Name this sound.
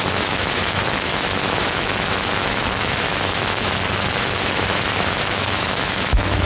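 film soundtrack noise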